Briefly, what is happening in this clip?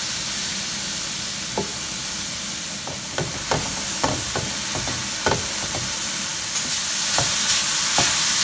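Grated beetroot sizzling in a hot nonstick frying pan, the sizzle starting sharply as the beetroot goes in, with a wooden spatula knocking against the pan as it stirs.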